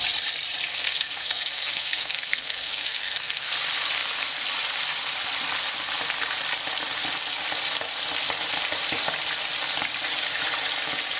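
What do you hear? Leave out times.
Pieces of spice-coated tripe frying in hot oil in a wok: a steady sizzle with scattered small pops.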